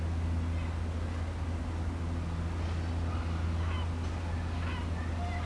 Soundscapes > Urban
Summer Evening in a Residential Area of St Petersburg
Ремонт улицы возле 539 школы Санкт-Петербурга. Спальный район, 25 июля 2025 года Street repair near School No. 539 in St. Petersburg.Residential area, recorded on July 25th, 2025 using ZOOM IQ7.
Russia, City, Urban, Street, Saint-Petersburg